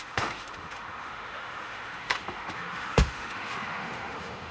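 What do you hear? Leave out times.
Wooden backyard gate being unlatched and swung open: a few sharp clicks and knocks.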